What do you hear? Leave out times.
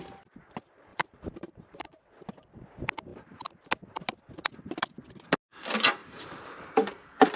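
Repeated sharp knocks of a small axe cutting into a length of ash.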